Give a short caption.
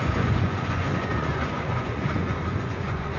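Amusement-park ride car running steadily, heard from on board: a continuous running noise with a thin, steady high tone over it.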